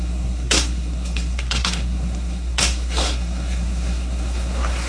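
Keys pressed on a Dell laptop's keyboard to pick the USB drive in the boot menu: a handful of separate clicks in the first three and a half seconds, over a steady low hum.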